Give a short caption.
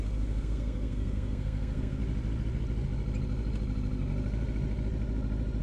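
Sport motorcycle engine running steadily at one constant pitch, with no revving.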